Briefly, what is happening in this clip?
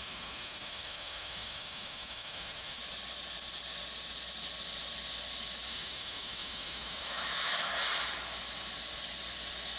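Iwata HP-CS Eclipse airbrush hissing steadily as it sprays opaque yellow paint, building a soft glow.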